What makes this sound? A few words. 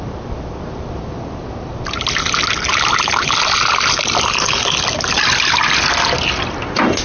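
liquid pouring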